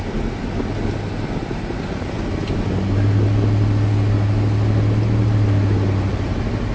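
A 2007 Dodge Durango driving down the road, heard from inside the cabin: a steady road and engine rumble. A louder low drone of even pitch comes in about two and a half seconds in and drops away again about three seconds later.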